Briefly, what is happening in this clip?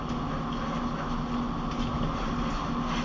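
Water sloshing and splashing in a plastic bucket as a rubber gold-sluice mat is worked and rinsed by hand, washing the gold concentrate out of it. A faint steady hum runs underneath.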